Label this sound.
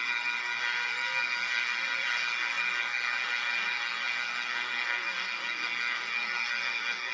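TIG welder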